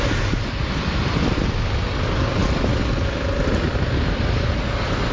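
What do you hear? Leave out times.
Kawasaki KLR 650 single-cylinder engine pulling away and accelerating through the gears.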